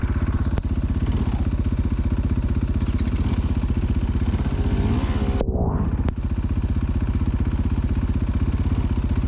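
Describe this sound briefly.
Off-road motorcycle engine running under way on a trail.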